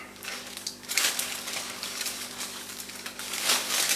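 Clear plastic bag rustling and crinkling as a hand scoops coarse peat out of it, with louder rustles about a second in and near the end. A faint steady hum sits underneath.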